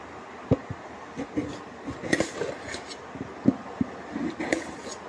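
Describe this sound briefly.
Kitchen utensils and dishes knocking and clinking at an irregular pace while food is handled, with short scraping rustles.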